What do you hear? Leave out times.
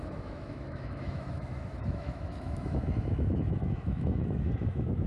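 Airbus A330 airliner on final approach, gear down: a steady low jet-engine rumble.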